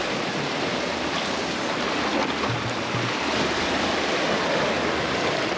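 Ocean surf washing in: a steady, continuous rush of water noise.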